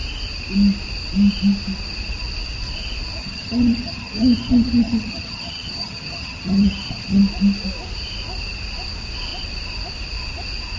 Tsendze Rustic Campsite, Kruger Park, South Africa - Dawn Chorus
First sounds of day. Ground Hornbills, Hippos and much more. EM172's on a Jecklin Disc to SD702